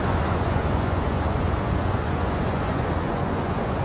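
Steady wind rumbling and rushing over the microphone, unbroken throughout.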